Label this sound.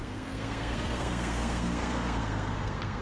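car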